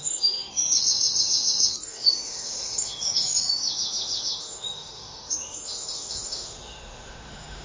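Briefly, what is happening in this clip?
Birds chirping and trilling in repeated bursts of rapid, high-pitched notes, over a faint steady background hiss.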